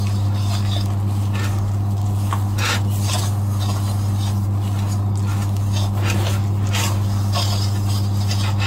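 A silicone spatula stirring and scraping crumbly scone dough in a glass bowl, in irregular rubbing scrapes with a louder one about two and a half seconds in. A steady low hum runs underneath.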